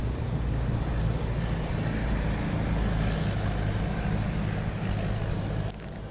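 Steady low engine rumble that eases slightly about five and a half seconds in, with three short high hisses around the middle and near the end.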